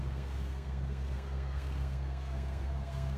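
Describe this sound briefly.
A small motorboat's engine running steadily at low cruising speed, a constant low drone, with water washing along the hull and wind on the microphone.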